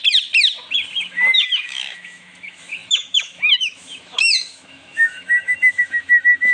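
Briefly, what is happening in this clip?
A mix of caged parrots, ringneck parakeets, budgerigars and lovebirds, chirping and squawking in many short, quick calls, with scattered sharp clicks among them.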